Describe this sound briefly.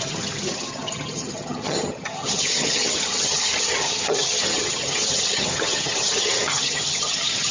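Pot of pork and bitter gourd soup boiling with a steady watery bubbling, while a metal ladle skims the foam and clinks against the stainless steel pot several times.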